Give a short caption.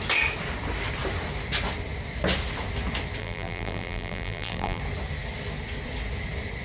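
Wet sponge wiping soapy water over a vinyl snowmobile seat cover: faint rubbing and squishing over a low steady background.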